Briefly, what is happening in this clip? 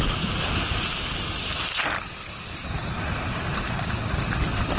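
Rushing water and wind noise on the camera microphone as a rider speeds down a steep open water slide chute, water spraying over the camera.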